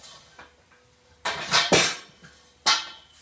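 Metal conduit knocking and clattering as it is lifted and handled: a quick cluster of knocks about one and a half seconds in, then one more about a second later.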